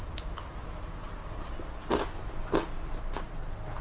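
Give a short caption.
Metal spoon clinking and scraping against a plate as crunchy chatpate is scooped up and chewed.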